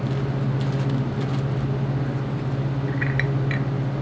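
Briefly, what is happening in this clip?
A steady low hum of room noise.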